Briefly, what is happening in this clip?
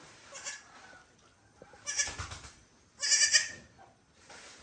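Young goat kid bleating over and over.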